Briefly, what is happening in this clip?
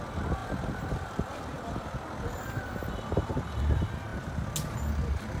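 Engine and road noise of a car driving along a street, heard from inside the car as an uneven low rumble.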